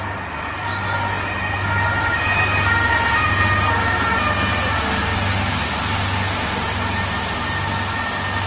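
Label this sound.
boat engine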